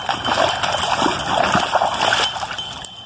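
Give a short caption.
Irregular clicks, knocks and rustling of a person moving and handling gear on stones and gravel at the water's edge after landing a catfish.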